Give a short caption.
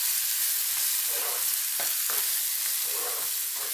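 Food frying in hot oil in a frying pan, a steady sizzling hiss.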